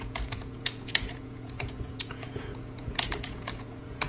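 Typing on a computer keyboard: a run of irregular, unevenly spaced keystroke clicks, with a faint steady hum underneath.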